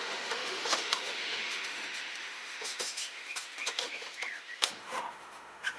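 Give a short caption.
Plastic trim being worked loose by hand and with a plastic pry tool.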